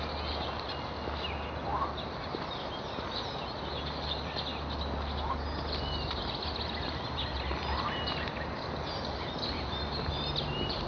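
Small birds chirping and singing, with many short, scattered calls, over a steady low rumble.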